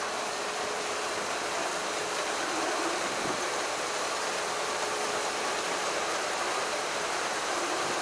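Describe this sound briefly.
Four-row rice combine harvester running steadily under load as it cuts and threshes rice: a continuous dense mechanical rattle and hum with a faint steady whine that comes and goes.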